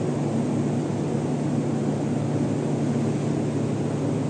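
Steady drone of workshop machinery: a low hum with an even rush of air over it, unchanging in level.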